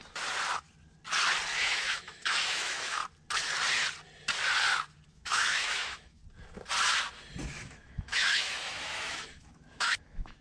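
Hand float swept back and forth over wet concrete, about eight scraping strokes, then stopping near the end.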